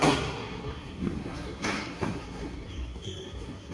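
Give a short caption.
Squash rally on a glass-walled court.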